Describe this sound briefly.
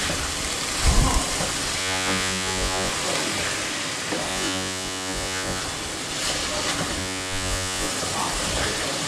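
Chopped onions, garlic, ginger and green chili sizzling steadily in hot oil and ghee in a wok as a spatula stirs them, with a few knocks of the spatula against the pan.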